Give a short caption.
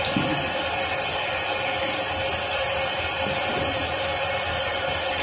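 Tap water running steadily into a bathroom sink while a face scrub is rinsed off by hand.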